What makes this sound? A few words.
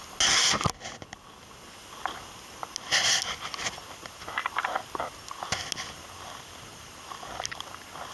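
footsteps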